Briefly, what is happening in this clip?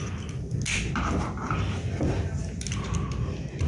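Hard plastic parts of a 1987 G1 Transformers Doublecross toy clicking as they are moved by hand.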